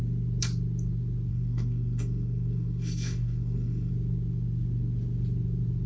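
Steady low hum of room tone, with a few faint clicks and a short soft rustle about three seconds in.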